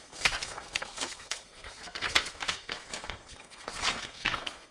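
A run of irregular sharp clicks and rustles of uneven loudness, which cuts off abruptly at the very end.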